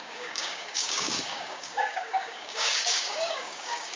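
Water blasters spraying in two short bursts of hissing spray, about a second in and about three seconds in, with faint voices in between.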